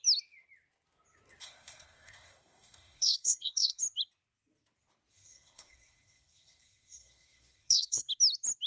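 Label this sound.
tit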